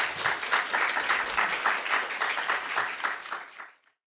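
Audience applauding, dense steady clapping that cuts off abruptly about four seconds in.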